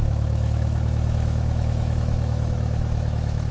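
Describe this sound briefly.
Airplane taxiing on the ground, its engine running with a steady low drone.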